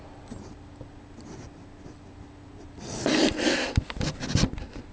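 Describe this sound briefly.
Handling noise from hands on the syringe and tubing.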